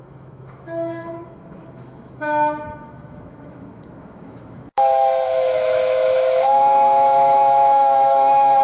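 Two short, faint toots, then the whistle of BR Standard Class 7 steam locomotive 70000 Britannia blowing for about four seconds over the hiss of escaping steam. Its several tones sound together, sag in pitch and come back up, then hold steady and cut off sharply.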